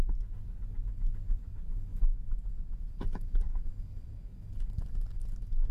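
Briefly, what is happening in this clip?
Plastic spoon stirring and scraping thick, sticky slime in a glass bowl: irregular wet clicks and crackles over a steady low rumble.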